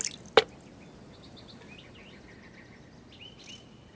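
A cup or dish clinks once, sharply, about half a second in, during the tasting of freshly made plum wine. Then birds chirp faintly in the background.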